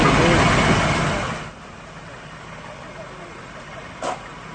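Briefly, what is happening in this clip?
Toyota minibus pulling up at the curb.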